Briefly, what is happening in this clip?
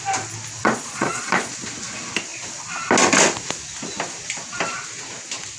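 A metal spoon stirring a pot of thick binignit, clinking and scraping against the pot's rim and sides.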